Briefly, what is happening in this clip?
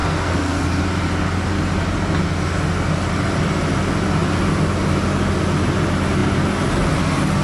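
Case crawler dozer's diesel engine running steadily.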